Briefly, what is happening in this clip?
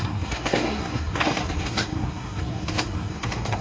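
Busy street-food market background.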